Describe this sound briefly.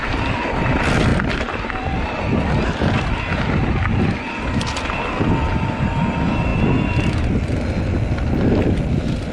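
Wind buffeting the microphone: a loud, uneven low rumble with brief gusty surges and crackles.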